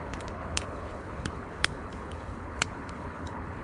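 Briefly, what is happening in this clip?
Wood fire burning in a metal fire bowl, crackling with irregular sharp pops over a steady low rumble.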